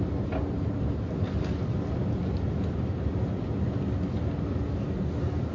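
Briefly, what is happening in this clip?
Subway-station escalator running, heard from on its moving steps: a steady low mechanical rumble with scattered clicks and clatter from the steps.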